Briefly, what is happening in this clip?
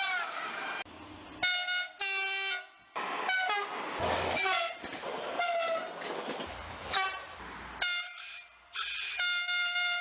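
A run of French trains sounding their horns in turn: short blasts and a few longer held notes, each clip cut off abruptly by the next. Between the blasts comes the rushing noise of the trains passing.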